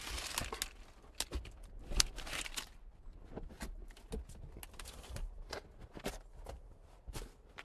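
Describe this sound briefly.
Footsteps on the rocky floor of a mine tunnel: an uneven run of short scuffs and clicks.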